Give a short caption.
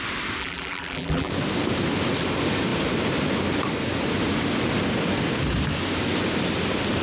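Steady rushing noise of wind and lake waves on the shore.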